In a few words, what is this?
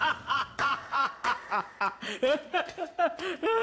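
laughter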